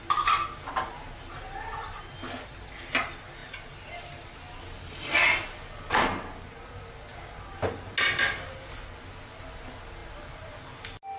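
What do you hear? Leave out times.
Steel spatula scraping and knocking against an iron tawa while a paratha is pressed and turned: a handful of short, irregular clanks and scrapes over a faint steady hiss.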